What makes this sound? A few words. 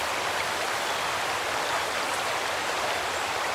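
flood water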